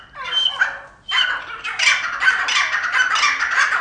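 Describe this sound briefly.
Caged partridges (teetar) calling loudly: harsh, rapidly repeated ringing calls in three long bouts, with quieter scattered calls between them.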